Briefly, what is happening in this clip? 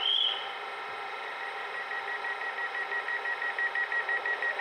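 Factory-fitted DCC sound decoder of a Brawa Twindexx model EMU playing through its small onboard speaker with the train standing: a click.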